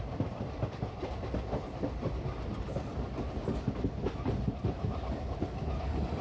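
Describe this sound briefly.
Wheels of an ICF passenger coach running over the track, a steady clickety-clack of rail joints over the continuous rumble of the moving train.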